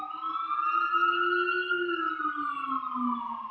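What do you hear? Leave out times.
An emergency vehicle siren in a slow wail.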